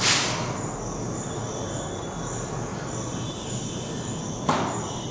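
Chalk scraping on a blackboard as lines are drawn: a short, faint scratchy stroke just after the start and another near the end, over a faint steady background with a thin high chirping.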